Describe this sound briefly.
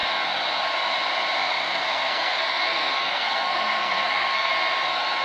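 Handheld hair dryer running steadily, a rush of air with a steady whine, blowing across wet epoxy resin.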